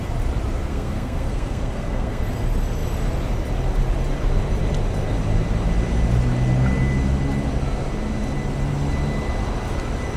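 City street traffic: a steady low rumble of vehicles, with one engine running louder and closer from about four and a half to eight and a half seconds in. A thin steady high tone sits faintly over it.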